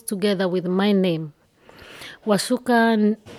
It's only quite recently that Maryann relocated from town to the Germany countryside... a good moment to reflect together with her on her journey from her native Kenya to Germany ... and to her present life and work...
"who i am goes well with my name..." Maryann explains as if in summarizing her life. "Wacuka" in kikuyu, means the one who is well taken care of and, the one who is taking care, the carer...